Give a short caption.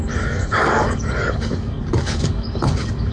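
Hands slapping down on a paved patio during plyometric push-ups.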